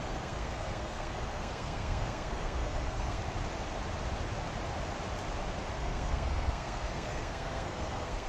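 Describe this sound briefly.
Steady rain falling, a continuous even hiss, with a few soft low rumbles now and then.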